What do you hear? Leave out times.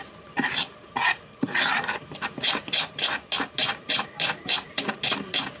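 A spoon beating rice-and-chana-dal dhokla batter in an aluminium pot, scraping the pot with each stroke: a few slow strokes.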